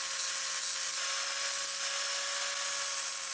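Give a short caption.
Angle grinder running at a steady high whine, its disc grinding down weld built up on the broken teeth of a tractor gearbox gear. The grinding hiss swells and eases again and again as the disc bites the metal.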